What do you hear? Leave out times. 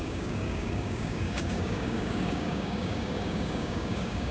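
Coin-operated car-wash vacuum running, with a steady rush of suction through the hose as the nozzle is worked over a car's floor.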